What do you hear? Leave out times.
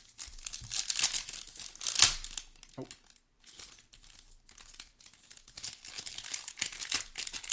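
Silver foil trading-card pouch being torn open and crinkled by hand.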